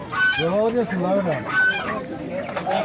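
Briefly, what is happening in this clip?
Caged broiler chickens clucking and squawking.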